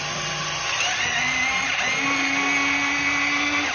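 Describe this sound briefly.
Electric gear motors of an RC toy excavator whining as its boom, arm and bucket move, with the pitch sliding as the motors start and stop.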